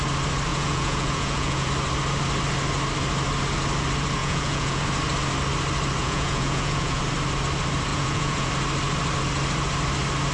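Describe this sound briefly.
Helicopter running steadily: a loud, constant low hum and a higher steady tone over a dense rush of noise.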